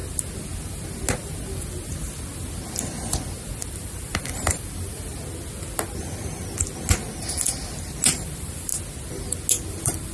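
Small plastic model-kit parts being pressed and snapped together by hand: a dozen or so short, sharp clicks at irregular intervals, the loudest ones in the second half.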